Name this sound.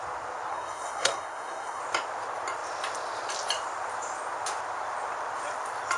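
hand tools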